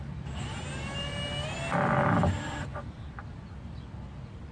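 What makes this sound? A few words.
power drill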